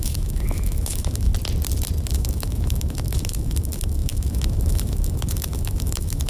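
Continuous crackle of many fine, irregular clicks over a steady low rumble.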